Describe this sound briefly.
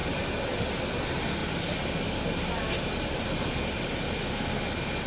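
Inside a moving NABI 416.15 diesel transit bus.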